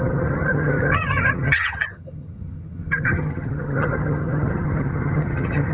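French bulldog puppy 'talking': a wavering, whining yowl for about the first second and a half, then rough, lower grumbling noises after a brief break.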